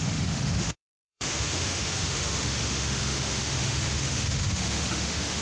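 A steady, even rushing noise with a low hum under it, cut by a brief total silence about a second in.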